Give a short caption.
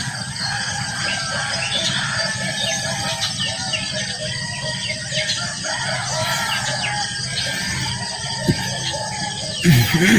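Small birds chirping throughout and a rooster crowing.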